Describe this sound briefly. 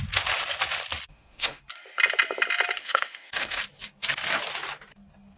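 Cookie dough being handled and rolled out with a wooden rolling pin: several bursts of scraping and crumbly crushing, with a few sharp knocks between them.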